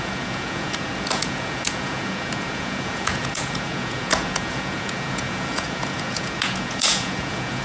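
Sharp, irregular clicks of a metal spudger prying at the seam between an iPod Classic's front case and metal rear plate, about eight in all, the loudest near the end, over a low steady hum.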